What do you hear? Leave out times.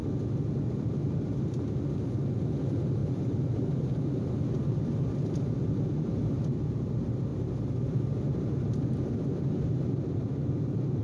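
Jet airliner on its takeoff roll, heard from inside the cabin: engines at takeoff power and the roll down the runway make a steady, loud, low roar.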